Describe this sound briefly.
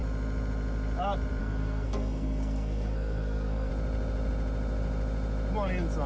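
John Deere 333E skid steer's diesel engine running steadily while its post driver is lowered over a steel T-post, with a few short vocal sounds over it.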